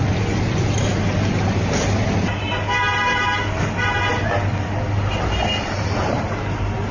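Busy street traffic under a steady low hum, with a vehicle horn honking twice, about two and a half to four and a half seconds in.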